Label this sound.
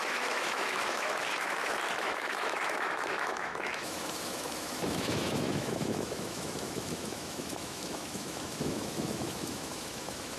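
rain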